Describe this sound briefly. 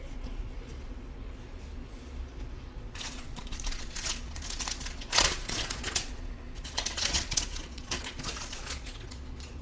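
Foil wrapper of a 2020 Panini Mosaic Football card pack crinkling and tearing as it is opened by hand.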